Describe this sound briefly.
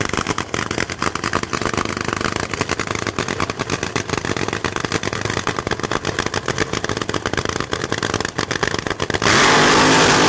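Nitro-burning supercharged V8 of a fuel funny car running at a rough, rapid-pulsing idle.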